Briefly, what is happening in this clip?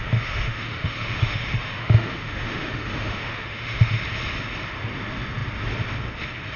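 Skis sliding and scraping over groomed snow, with wind buffeting a GoPro camera's microphone: a steady hiss with uneven low thumps.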